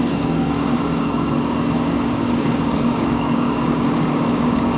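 A steady low mechanical hum, like a fan or appliance motor running, with a few faint clicks over it.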